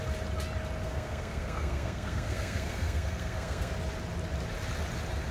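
Boat engines running around a busy boat ramp: a steady low rumble with a faint steady whine over it, and no sudden events.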